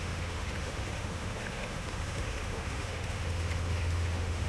water drain runoff, Austin TX
small water drainage from a runoff channel